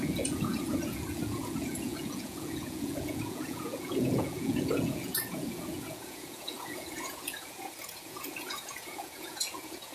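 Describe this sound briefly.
Rain pouring down and easing off.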